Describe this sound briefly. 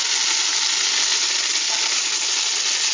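Diced potatoes and carrots sizzling steadily in hot oil in an aluminium pot.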